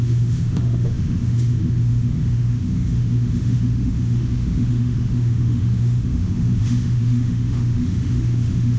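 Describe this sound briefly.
A steady low mechanical hum, like a motor or fan running, with a few faint clicks over it.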